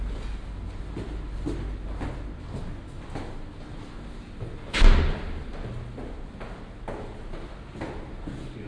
düsseldorf, data center - data center, walking
walk from the server area to exit, passing various security zones, including isolating devices and biometric scanners.